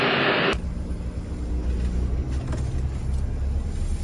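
A loud, steady rush of airfield noise cuts off abruptly less than a second in. It gives way to the low, steady engine rumble and hum of a road vehicle, heard from inside its cab.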